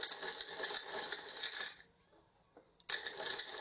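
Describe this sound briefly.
Hand-cranked Brother sewing machine stitching, a rapid, even mechanical clatter.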